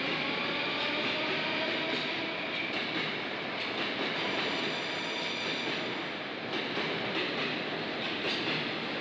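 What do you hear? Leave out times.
Metro train accelerating out of the station and running past along the platform.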